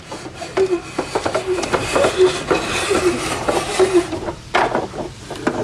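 Handling sounds of plastic Monster High dolls being moved about a toy dollhouse close to the camera: rustling, light taps and clatter, with one sharper knock about three quarters through.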